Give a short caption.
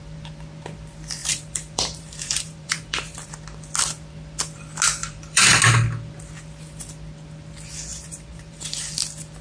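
Fluffy slime being pulled from its tub and stretched by hand, giving sticky crackling and tearing sounds.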